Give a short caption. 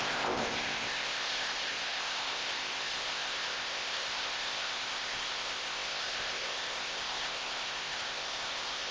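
JAGM boost-sustain rocket motor static test firing in a vertical test stand.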